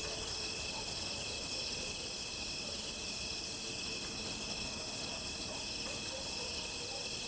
Night school, Dog barking, Frog croak, Bugs, traffic sound
Zoom H2n MS+XY